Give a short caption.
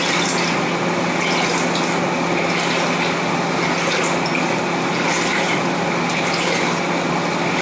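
Steady low hum and hiss with faint scattered ticks: background room tone.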